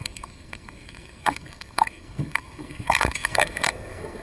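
Pool water sloshing and gurgling, heard muffled through a GoPro's sealed waterproof housing at the waterline, with sharp knocks: single ones at about a second and a half and two seconds in, then a quick cluster about three seconds in.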